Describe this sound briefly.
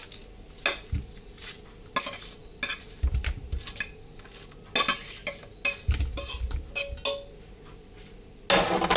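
A metal spoon clinking and scraping against a stainless steel mixing bowl while potatoes and grilled vegetables are tossed in mayonnaise.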